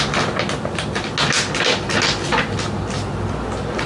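A sheet of paper, a printed order receipt, being folded and handled: a run of short, irregular rustles and crinkles over the first two and a half seconds, the loudest about one and a half seconds in, then quieter.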